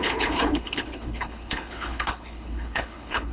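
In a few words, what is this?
sewing machine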